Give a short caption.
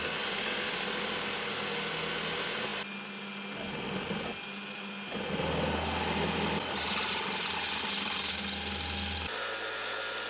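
A running power tool working on brass lamp parts: a steady abrasive grinding noise with a faint whine.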